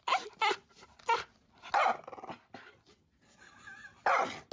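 Small dog growling and barking in short bursts while it keeps hold of a phone in its mouth in a playful tug-of-war. The loudest burst comes about two seconds in and a longer one near the end.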